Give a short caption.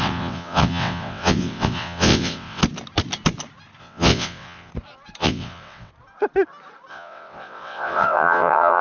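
Scattered sharp knocks and rustles of handling close to the microphone.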